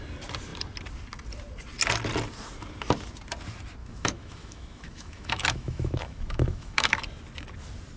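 Small metal sockets and Torx bits clinking and rattling in a plastic socket-set case as they are picked through, in a series of short clatters.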